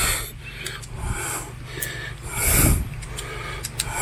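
A few short puffs of breath, the loudest near three seconds in, over a low rumble of handling noise while a clamp-on underhood work light is fitted to the lip of a truck hood.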